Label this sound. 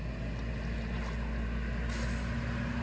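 engine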